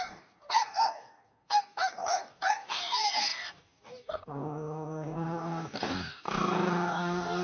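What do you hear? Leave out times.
A small Chihuahua-type dog growling in long, steady, drawn-out bouts, broken by brief pauses for breath.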